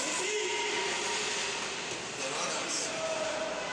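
Echoing ice-rink noise during a youth hockey game: skates scraping on the ice under a steady hall roar, with distant shouting voices.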